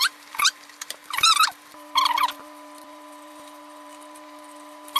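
High-pitched chirping calls from an animal in short wavering bursts, four in quick succession and then another near the end, over a steady electrical hum.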